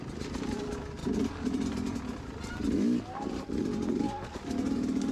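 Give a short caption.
Two-stroke dirt bike engine revving up and down in repeated throttle blips, its pitch rising and falling.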